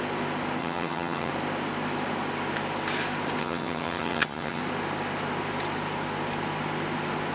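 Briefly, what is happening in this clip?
1970 Dodge Challenger's freshly rebuilt V8 idling steadily, its idle just turned down.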